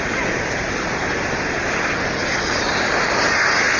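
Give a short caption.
Ocean surf: a steady wash of waves on the shore.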